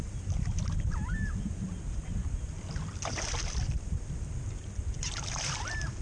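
A hooked fish thrashing and splashing at the surface of shallow water, in three spells: near the start, about three seconds in, and again about five seconds in, over a steady low rumble.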